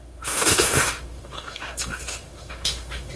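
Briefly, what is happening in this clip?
A person eating Chapagetti black-bean instant noodles with chopsticks.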